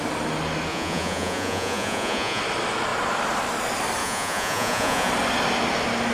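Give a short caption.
Steady roar of road traffic.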